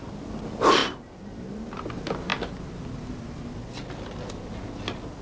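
Two short, loud bursts of noise about a second apart, followed by a scatter of faint sharp clicks and taps over a low room hiss.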